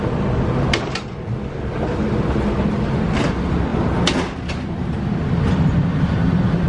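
Steady low rumble and hum inside an air-conditioned double-decker train coach, with several sharp clicks and knocks scattered through it.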